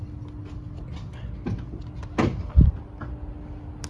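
A pickup truck door being shut: a swish and then a heavy low thump between two and three seconds in, with a short click near the end.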